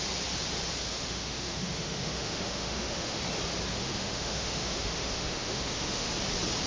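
Steady, even hiss, strongest in the high range, with no speech.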